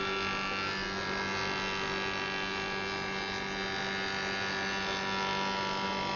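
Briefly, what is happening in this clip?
Guilliet woodworking machine running with a steady hum.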